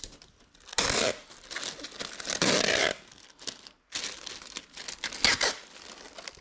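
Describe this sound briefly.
Bubble wrap and plastic cushioning material crinkling and rustling as it is handled and packed around the model in a shipping box, with sharp, irregular tearing sounds.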